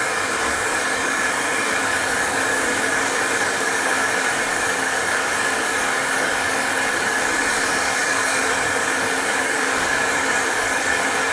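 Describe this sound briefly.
Hot air rework station blowing steadily on a graphics card to melt the solder of a capacitor being removed.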